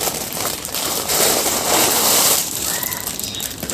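Plastic packaging rustling and crinkling as a courier mailer bag is opened and a garment in a clear plastic wrapper is pulled out, loudest about two seconds in.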